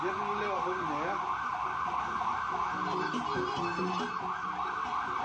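A vehicle siren in a rapid rise-and-fall yelp that starts suddenly and keeps going steadily, typical of an escort vehicle's siren.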